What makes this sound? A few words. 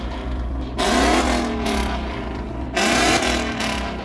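car engine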